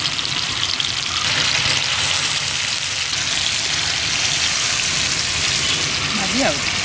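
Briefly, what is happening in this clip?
Masala-coated avoli (pomfret) fish pieces sizzling in hot oil on a flat iron pan.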